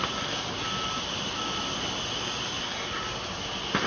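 Oxy-acetylene torch flame hissing steadily as it heats the steel inner pin of a rusted leaf spring bushing to burn out the rubber.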